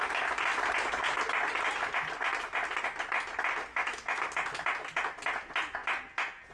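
A small group of people applauding. The clapping thins out to a few scattered claps and stops near the end.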